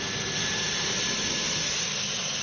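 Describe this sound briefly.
Large diesel tractor engines working in the field with a steady low drone.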